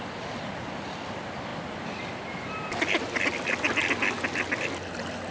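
Ducks quacking in a quick run of many short, repeated calls lasting about two seconds, starting about halfway through.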